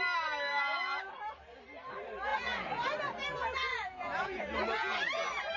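A woman's held high-pitched shriek that breaks off about a second in, then several people laughing and shouting over one another as a group reacts to a mild electric shock passed through their joined hands.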